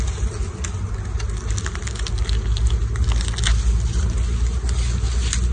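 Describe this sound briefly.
Dry grass stalks rustling and crackling as they are handled, with scattered sharp clicks and snaps over a steady low rumble.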